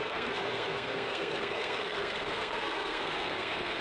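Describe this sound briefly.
OO gauge model locomotive running on the track: the motor and gears whirring.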